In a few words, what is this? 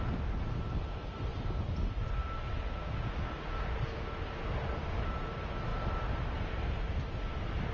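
wind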